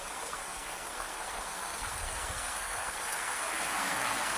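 Sea washing on a pebble and boulder shore: a steady hiss of surf that swells a little near the end, with low wind bumps on the microphone about two seconds in.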